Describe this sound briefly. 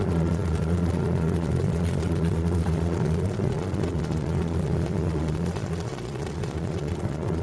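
Jet airliner's engines heard from inside the passenger cabin: a loud, steady low rumble.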